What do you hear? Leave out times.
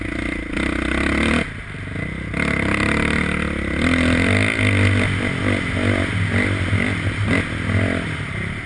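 Dirt bike engine revving up and down while being ridden over a rough trail, heard from the rider's helmet.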